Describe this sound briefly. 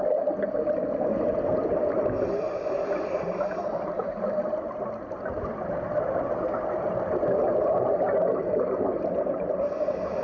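Scuba diver breathing through a regulator underwater.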